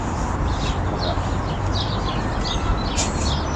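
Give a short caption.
Small birds chirping repeatedly in short, quick notes over a low, steady outdoor rumble.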